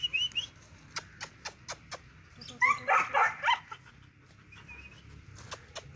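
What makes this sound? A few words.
dog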